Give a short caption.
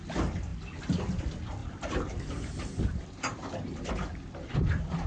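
Water slapping and lapping against a small boat's hull in irregular splashes on choppy water.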